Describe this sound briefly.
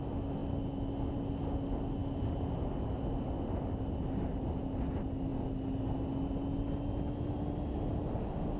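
Honda CB600F Hornet's inline-four engine running at a steady road speed, with heavy wind rush on the bike-mounted camera microphone. The engine note drifts slowly.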